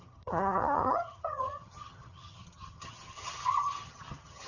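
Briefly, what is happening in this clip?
Maltese dog whining and whimpering with short yips, upset as its owner tries to leave.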